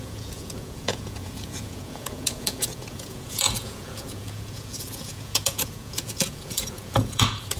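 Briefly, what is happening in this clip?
Irregular light clicks and taps of hands working a paper base gasket down over the cylinder studs of a Suzuki TS250 two-stroke crankcase, with the piston on its rod being handled.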